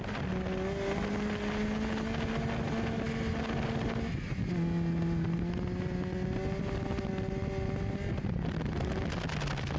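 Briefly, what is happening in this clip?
Engine of a Peugeot autocross car heard from inside the cabin, driven hard on a dirt track.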